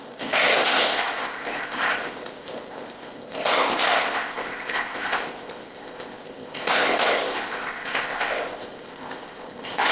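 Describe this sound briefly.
Hand-cranked wooden automaton working.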